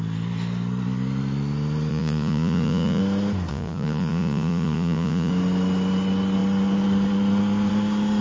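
Motorcycle engine accelerating, its pitch climbing for nearly four seconds before a brief dip as it shifts up a gear. It then pulls again at a fairly steady pitch and drops once more with a second upshift near the end.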